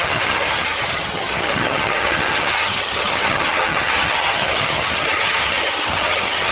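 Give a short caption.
Water rushing and splashing along a sailboat's hull as it sails at about 4 knots, a steady hiss that swells and eases unevenly, with wind on the microphone.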